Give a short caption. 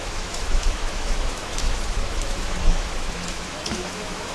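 Steady rain falling.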